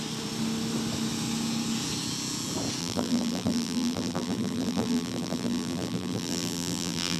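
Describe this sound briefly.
Concrete poker vibrator running as it consolidates freshly poured concrete: a steady engine drone with a hum that grows louder at intervals.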